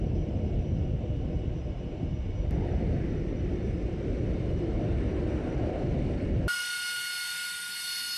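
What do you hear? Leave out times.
AV-8B Harrier II jet engine noise on the flight line: a loud, dense low rumble that shifts abruptly several times.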